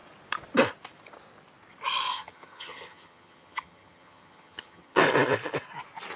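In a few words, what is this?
human breathing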